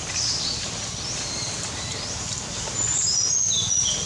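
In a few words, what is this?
monkey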